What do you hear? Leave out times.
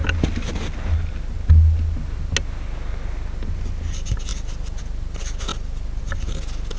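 Scratchy rustling and light clicks of clothing and gear rubbing close to a head-mounted camera's microphone, over a steady low rumble.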